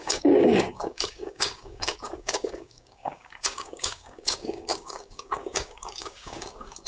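Close-miked chewing of spicy hand-rolled noodles: irregular wet mouth clicks and smacks, with a louder mouth sound about half a second in.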